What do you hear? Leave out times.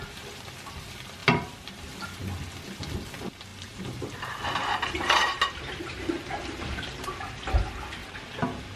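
Food frying in a pan.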